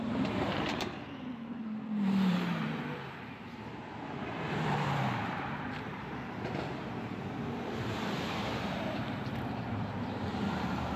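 Cars driving past one after another, each engine note and tyre noise swelling and then falling in pitch as it goes by.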